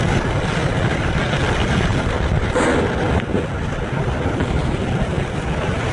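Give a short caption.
Heavy rain on a moving car, heard from inside the cabin as a steady rush, mixed with tyre noise on the wet, flooded road.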